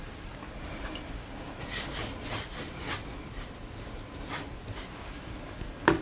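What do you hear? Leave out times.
Large pointed watercolour brush stroked across rough watercolour paper, wetting it with clean water: faint brushing strokes in short runs.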